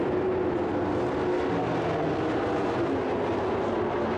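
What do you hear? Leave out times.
Engines of several dirt-track racing pickup trucks running hard around the oval, their notes rising and falling as they race.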